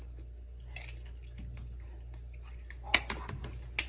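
A person chewing a mouthful of meatloaf, with wet mouth clicks and lip smacks, over a steady low hum; a quick run of sharp clicks comes near the end.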